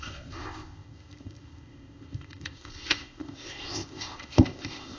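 Origami paper being folded and creased by hand: fingers rubbing and sliding over the paper against the table, with a few sharp taps, the loudest about four and a half seconds in.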